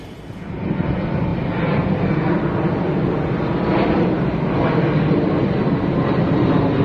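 A steady, deep rumbling noise that swells up about half a second in and then holds.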